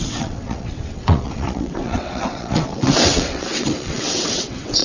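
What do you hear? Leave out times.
A rabbit nosing and pushing rubber play balls against a desk chair's base on carpet.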